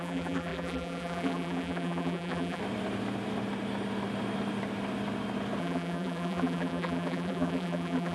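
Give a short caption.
Caterpillar D6R bulldozer's diesel engine running steadily under load as it pushes crushed stone, with its tracks clanking.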